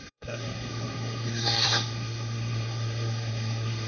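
A goat bleats once, briefly, about two seconds in, over a steady low hum.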